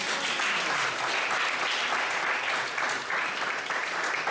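Audience applauding: many hands clapping together, starting suddenly and holding steady.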